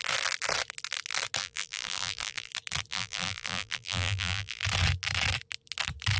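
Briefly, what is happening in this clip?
Hook-and-loop (Velcro) strips being ripped apart close to the microphone: a fast run of short crunchy crackles.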